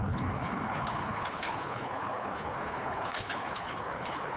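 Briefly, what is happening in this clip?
Ransomes MG5 crawler's petrol engine being swung by hand on the starting crank in a cold start, not yet catching: a few short metallic clicks and clanks from the crank handle over a steady background noise.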